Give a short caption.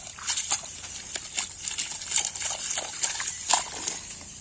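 Hands digging into a wet mud bank at a mud crab burrow.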